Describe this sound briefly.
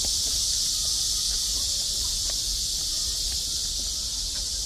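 A steady, high-pitched chorus of insects that slowly grows fainter, with a few faint chirps and soft ticks beneath it.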